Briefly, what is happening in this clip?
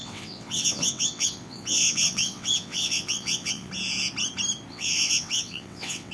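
Caged sooty-headed bulbul (kutilang) calling: clusters of bright, rapidly repeated chirps.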